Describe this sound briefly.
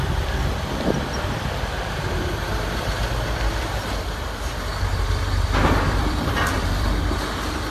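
Komatsu hydraulic excavator's diesel engine running steadily as it demolishes a stone building.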